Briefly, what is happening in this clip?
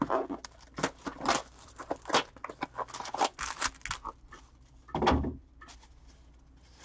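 Cardboard trading-card hobby box torn open and its foil packs handled.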